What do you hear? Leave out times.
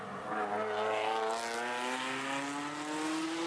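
Ferrari sports cars accelerating hard past, engine pitch climbing and dropping back at each upshift.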